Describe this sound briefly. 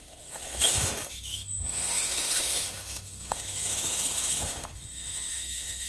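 Radio-controlled scale crawler truck's electric motor and geared drivetrain whirring in short spurts as it crawls over dirt and rocks, over a thin high whine.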